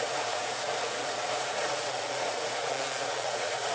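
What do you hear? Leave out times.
A belt sander grinding solid aluminium dock parts held against the belt. The sound comes in four short clips that change abruptly, each a steady hissing grind, with a faint low hum before the first and after the last.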